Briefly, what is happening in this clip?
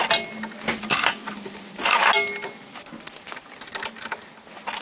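Ratchet wrench and socket undoing the hub bearing's mounting bolts from the back of the steering knuckle: irregular metallic clicks and clinks.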